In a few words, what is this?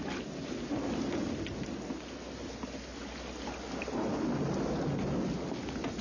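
thunderstorm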